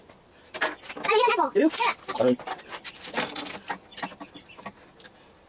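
Light clicks and scrapes of a pencil marking white PVC pipe and a pipe cutter being fitted onto it. A short wordless vocal sound from a person comes at about one and a half seconds in and is the loudest thing.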